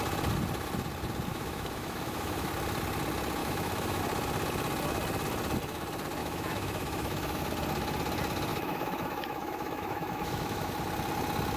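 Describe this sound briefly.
Boat engine running steadily, a constant drone with a steady whine.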